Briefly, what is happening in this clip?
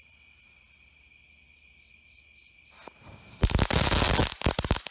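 Brothers Fireworks Jumbo Crackling Ball going off.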